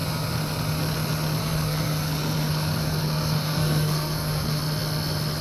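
Small electric motor of a radio-controlled model boat running steadily under way: a constant low hum with an even hiss over it.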